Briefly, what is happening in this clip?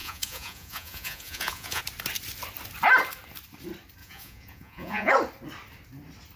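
Dogs barking in short bursts while play-fighting.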